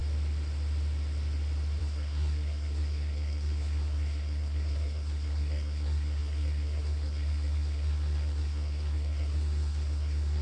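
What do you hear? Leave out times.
Steady low drone of a standing diesel passenger train idling, unchanging in level throughout.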